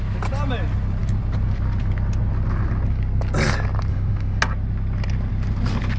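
Car engine idling steadily, heard close to the tailpipe, with brief voices and a sharp click partway through.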